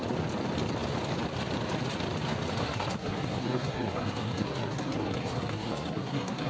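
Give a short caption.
Motorcycle engine running steadily as it rides along a road, a continuous low drone with road and wind noise.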